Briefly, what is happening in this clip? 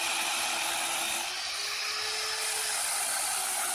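Worx WG305.1 14-inch electric chainsaw running and cutting through a thick branch, a steady motor whine with chain noise.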